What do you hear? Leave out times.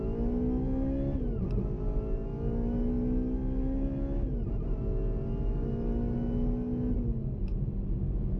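Honda Civic Si's four-cylinder engine at wide-open throttle, heard from inside the cabin, revving up through the gears with three quick shifts where the revs fall sharply. These are flat shifts with the pedal held down, the ECU cutting the fuel injectors through each shift.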